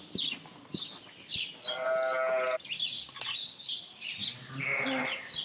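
A sheep bleats once for most of a second, about two seconds in, and gives a weaker bleat near the end. Small birds chirp in the background.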